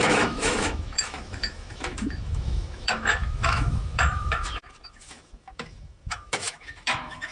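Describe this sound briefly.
A metal sheet being bent in a hand lever bending tool clamped in a vise: scattered clicks and taps of metal on metal.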